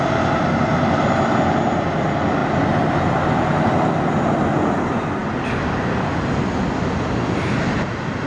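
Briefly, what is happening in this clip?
Diesel engine of a semi-truck running steadily as the tractor-trailer moves slowly at low speed.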